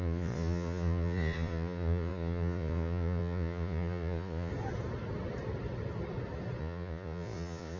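Outdoor wind buffeting the microphone as a steady low rumble, with ocean surf behind it and brief hissing washes about half a second in and near the end.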